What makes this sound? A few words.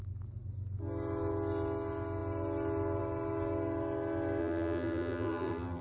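train horn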